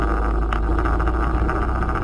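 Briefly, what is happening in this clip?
Tohatsu outboard motor running steadily at trolling speed, pushing the inflatable boat, with water rushing along the hull.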